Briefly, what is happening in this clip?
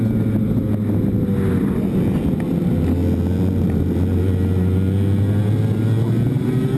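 Racing kart's two-stroke engine heard onboard, its pitch climbing as it accelerates down the straights and dropping off into each corner, several times over, with wind on the microphone.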